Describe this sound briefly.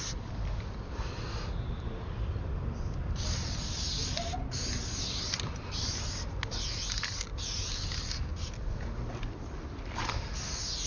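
Aerosol spray paint can hissing in long strokes with short breaks between them.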